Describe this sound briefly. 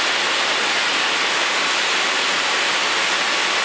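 Steady rush of wind over a camera mounted outside on the wing of a small propeller aircraft in flight, with a faint steady hum of the engine and propeller beneath it.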